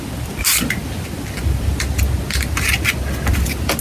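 One brief hiss of a small hand-pumped spray bottle squirting ink about half a second in, followed by a few faint clicks and taps.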